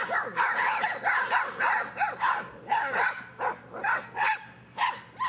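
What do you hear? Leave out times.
A litter of seven-week-old English Mastiff puppies barking and yipping together, a rapid, high-pitched chorus of overlapping puppy barks.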